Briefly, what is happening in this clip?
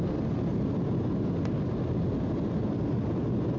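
Steady cabin noise of an Embraer E175 twin-engine jet in flight: a low, even mix of engine and airflow noise.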